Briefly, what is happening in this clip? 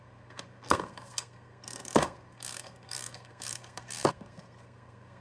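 Hand socket ratchet clicking in short, irregular runs while a brake pad pin is tightened into a rear brake caliper, with a few sharp metal clicks and knocks from handling the tool and part.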